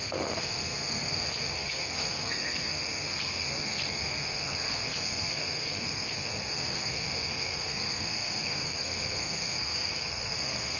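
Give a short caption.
Steady, high-pitched chorus of insects that runs without a break, with a few faint scattered clicks.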